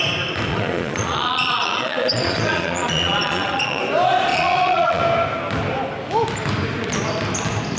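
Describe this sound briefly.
Live basketball game sounds in a gymnasium: a basketball bouncing on the hardwood floor with sharp knocks, amid players' indistinct calls and shouts.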